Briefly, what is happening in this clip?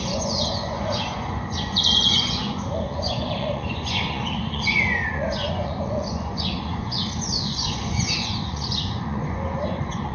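Many small birds chirping at dawn.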